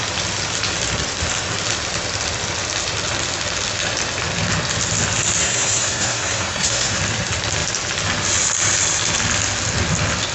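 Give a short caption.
Washed flattened rice (poha) frying in a kadhai with onions and spices.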